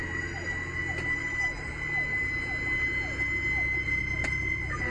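A loud, steady high-pitched tone that dips slightly in pitch near the end, over a low rumble, with a faint falling chirp repeating about twice a second.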